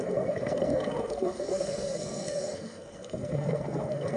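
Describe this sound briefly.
Scuba diver breathing through a regulator underwater.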